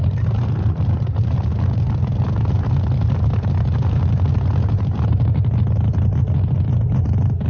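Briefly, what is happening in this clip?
Supercharged, nitromethane-burning engine of a top fuel hydro drag boat idling loudly and steadily after being fired up.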